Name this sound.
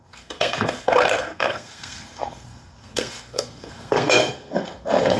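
metal bars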